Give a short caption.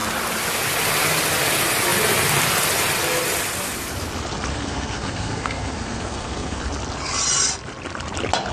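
Daal curry bubbling in a karahi while ingredients are poured in: a steady watery hiss of liquid at a simmer.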